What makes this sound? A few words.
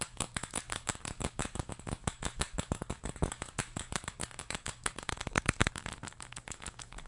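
homemade rattle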